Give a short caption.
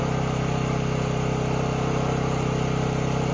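Engine of a truck-mounted high-pressure sewer jetter running steadily.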